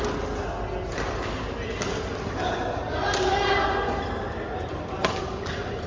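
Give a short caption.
Badminton rackets striking a shuttlecock during a doubles rally: sharp, short hits at irregular intervals, over background voices.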